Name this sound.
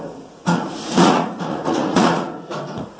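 sheet metal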